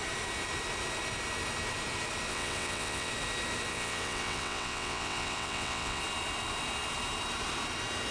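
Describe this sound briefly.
Westinghouse J34 turbojet running steadily on a test stand: a loud, even rushing noise with a steady high-pitched whine on top.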